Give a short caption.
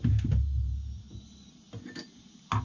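Galley items being handled on a counter: scattered light clinks and knocks of metal pots and utensils.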